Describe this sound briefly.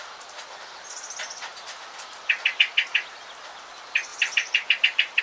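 Songbirds calling again and again over a steady patter of light rain.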